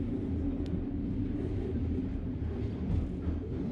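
Paris Métro train running, heard inside the passenger car as a loud, steady low rumble, with one brief high click a little under a second in.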